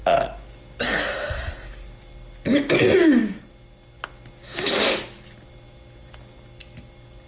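A woman's deliberate burp, done on request, tails off right at the start, followed by breathing and a short burp with falling pitch about three seconds in.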